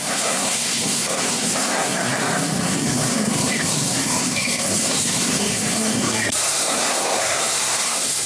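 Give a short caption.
Pressure-washer water jet hissing steadily as it sprays over a wet wooden stump.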